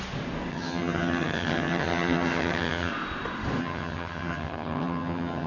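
A motor vehicle running, with a swell that rises and falls in pitch between about a half and two and a half seconds in.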